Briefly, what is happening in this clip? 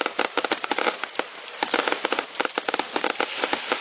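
Fireworks show in full swing.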